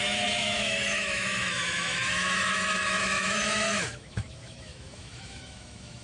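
FPV racing quadcopter's brushless motors and propellers whining steadily, then cutting out abruptly about three and a half seconds in, followed by a single sharp click.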